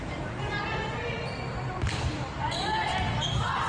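A volleyball struck once with a sharp smack about two seconds in, echoing in a gymnasium, over indistinct players' and spectators' voices that grow louder near the end as the rally starts.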